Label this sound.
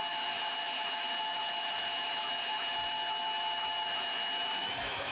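magnetic drill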